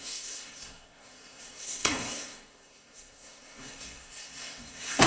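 An aikido throw on a padded mat: gi cloth rustling and feet shuffling, a sharp thud about one and a half seconds in, then two loud thuds in quick succession near the end as the thrown partner lands on the mat in a breakfall.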